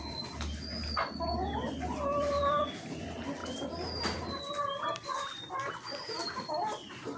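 Chickens clucking, with many short, high peeping notes scattered over the clucks.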